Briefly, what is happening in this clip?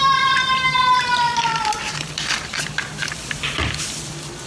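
Clicks and knocks of a plastic rubbing-alcohol bottle and a small cup being handled.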